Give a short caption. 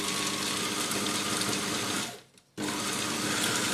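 Arçelik Roboset food processor motor running steadily, its blade grinding roasted peanuts into paste; as the nuts grind finer the machine speeds up on its own.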